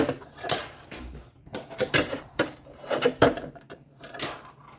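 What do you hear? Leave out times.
Tech Deck fingerboard being flicked, popped and landed on a tabletop and plastic ramp: repeated sharp clacks of the small deck and wheels striking the surface, with brief rolling in between.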